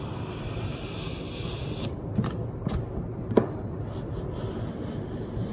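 Yellow crayon rubbed along the edge of a sheet of paper to draw a border: one scratchy stroke of about two seconds, then a few light taps and paper-handling clicks, the loudest about three and a half seconds in.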